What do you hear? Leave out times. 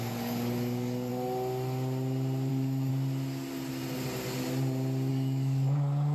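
Supercharged 3.6-litre Pentastar V6 of a Dodge Challenger running on a chassis dyno, engine speed climbing slowly under load.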